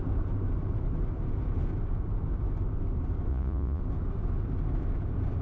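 Steady rumble of a moving car heard from the back seat inside the cabin: engine, tyre and road noise at driving speed on a paved road.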